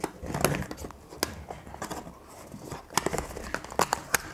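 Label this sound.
cardboard box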